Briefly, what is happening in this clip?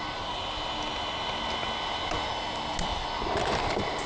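Scattered light clicks and knocks as propellers are handled and fitted onto a DJI Inspire 2 drone, a dozen or so spread irregularly, over a steady faint background hiss.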